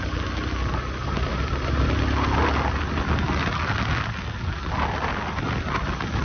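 Motorcycle engine running at road speed with a steady low drone, under wind rushing across the microphone.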